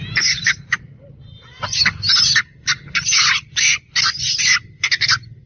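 Long-tailed macaque giving a run of short, loud, high-pitched screams while another macaque pins it and grapples with it: distress screaming in a rough tussle.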